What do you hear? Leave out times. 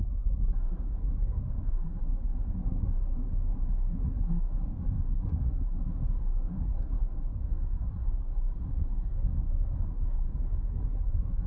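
BMW 530d (E39) straight-six turbodiesel and road rumble heard from inside the cabin while driving.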